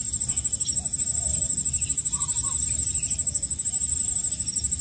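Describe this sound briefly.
A steady high-pitched chorus of crickets.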